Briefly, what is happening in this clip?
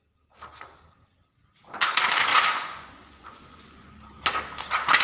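Stiff 125-micron clear polyester film sheet crackling and rustling as it is flexed and handled.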